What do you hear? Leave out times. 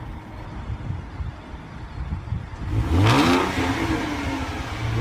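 The 2015 Jaguar XJL's 3.0-litre supercharged V6 running.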